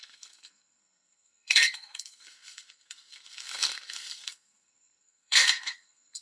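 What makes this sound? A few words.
tableware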